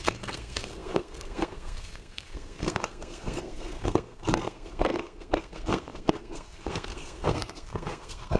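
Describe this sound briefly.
Shaved ice being crunched between the teeth: a dense run of crisp, crackling bites in quick succession, with a metal spoon scooping through the ice.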